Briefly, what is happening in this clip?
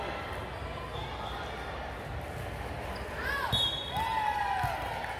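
Busy gym hall during volleyball warm-ups: many voices talking and calling out, volleyballs being hit and bouncing on the hardwood court, with short high sneaker squeaks several times, all in a large echoing hall.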